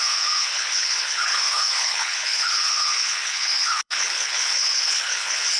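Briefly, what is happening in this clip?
Insects chirring steadily in a high, evenly pulsing drone.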